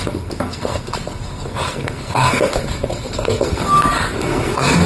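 Two young pit bull-type dogs scuffling on a hardwood floor: claws clicking and pattering on the boards, with a few sharper knocks and two louder scuffles, one about halfway through and one near the end.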